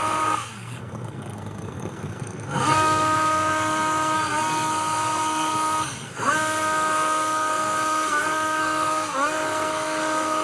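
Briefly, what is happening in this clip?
Stihl HS 82T two-stroke petrol hedge trimmer revving in short repeated bursts as it cuts, dipping briefly between bursts.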